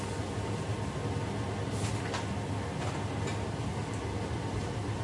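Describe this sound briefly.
Kitchen range hood fan running with a steady low hum and rush of air.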